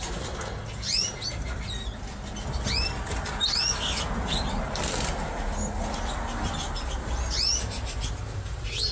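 Fife canaries in breeding cages giving short, rising chirp calls, one or two at a time, scattered through, over a steady low hum. A brief rustling rush of noise about four and a half seconds in.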